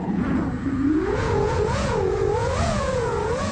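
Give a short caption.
Five-inch FPV quadcopter's brushless motors and propellers whining, heard from the camera on the drone, the pitch rising and falling constantly with the throttle.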